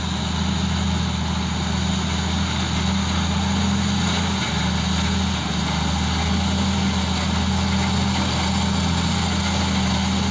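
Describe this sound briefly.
Diesel engines running steadily.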